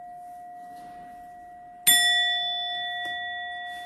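A metal bell-like chime rings steadily, then is struck once about two seconds in with a bright, clear ring that slowly fades.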